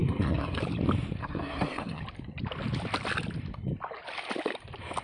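Someone wading through shallow, weed-choked marsh water, splashing and sloshing step by step. It grows quieter about three and a half seconds in.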